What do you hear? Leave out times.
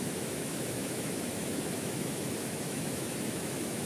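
A motorcycle rides past on a gravel track.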